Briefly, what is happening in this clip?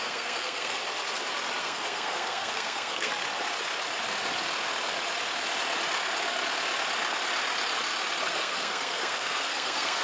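Mercedes-Benz Unimog U 4023's four-cylinder diesel engine running at low revs as the truck crawls through a rocky mountain stream, over the steady rush of the water.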